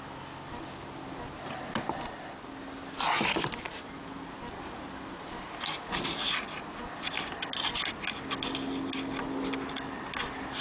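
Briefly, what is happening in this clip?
Handling noise: scattered clicks, taps and knocks as an antique cast-iron sewing machine on a wooden base is handled and moved.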